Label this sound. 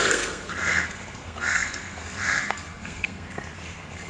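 water splashing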